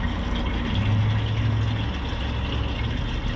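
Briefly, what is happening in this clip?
Steady low motor hum aboard a small fishing boat, with water running under it.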